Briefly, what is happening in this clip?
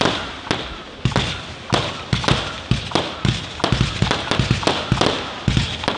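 Fireworks display.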